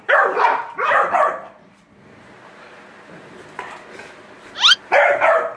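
Pit bulls barking while they play-fight: four short barks in quick succession, a pause, then a high rising yelp and two more barks near the end.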